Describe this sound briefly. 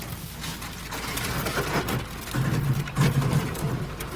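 Wooden boat sliding off its trailer into the water.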